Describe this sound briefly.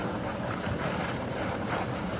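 A heavy tarp dragging and rustling over arena sand behind a walking horse, over a steady low rumble.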